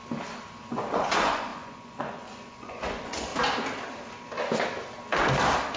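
Footsteps on a tile floor, then a refrigerator door opened and a jug and bottles handled inside, rustling and knocking. The fridge door is pushed shut about five seconds in, the loudest sound.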